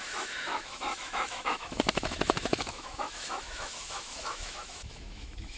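Hunting dog panting in quick, rhythmic short breaths close by, fading away in the last second.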